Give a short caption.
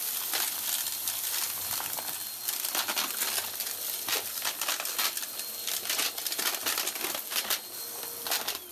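Upright bagless vacuum cleaner running over carpet with a steady motor whine, its brushroll picking up scattered dry crumbs and lint with dense crunching and crackling as the debris rattles up into the machine.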